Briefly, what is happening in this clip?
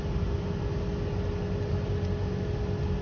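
Jet airliner passing low overhead: a loud, steady engine rumble with a few held tones, one of them slowly rising in the later part.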